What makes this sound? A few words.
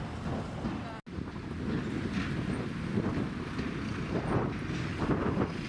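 wind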